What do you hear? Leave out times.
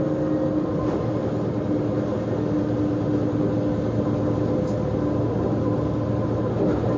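Mercedes-Benz O345G articulated bus's diesel engine idling while the bus stands still, with a steady whine in two tones riding over the rumble.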